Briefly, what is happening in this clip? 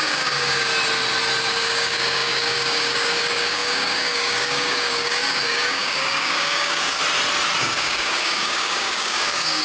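Corded angle grinder grinding steel clamped in a vise: a loud hissing grind over the motor's whine, which dips in pitch as the disc bears into the metal.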